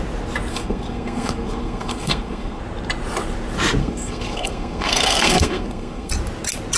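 Denim being pulled out from under a sewing machine's presser foot, with a short rustle of fabric and thread drawing off a little after four and a half seconds in, then a few sharp clicks near the end. Faint scattered ticks come before it.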